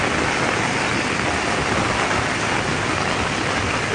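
Steady rush of fast-flowing muddy floodwater sweeping across a road, mixed with the hiss of heavy rain.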